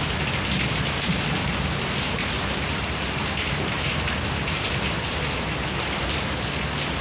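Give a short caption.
Heavy rain falling steadily on corrugated metal roofs and a flooded yard, with runoff streaming from the roof edges and a dense scatter of tiny drop hits through an even hiss.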